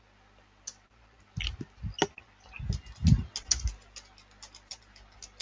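Computer keyboard typing: quiet, irregular keystrokes, densest in the middle, thinning to a few scattered taps near the end.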